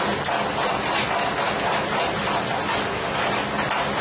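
Light, irregular metallic clicks and ticks of steel screws being handled and started by hand into threaded holes in a lathe bed, with a couple of sharper clicks near the end.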